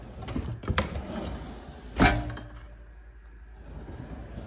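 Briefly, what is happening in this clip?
Kitchen drawers and cabinet doors being opened and shut: a string of separate knocks and thunks with rattling and sliding between them.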